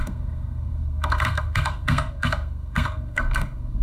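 Computer keyboard keys clicking in an irregular run: a couple of taps at the start, then about nine more from about a second in, over a low steady hum.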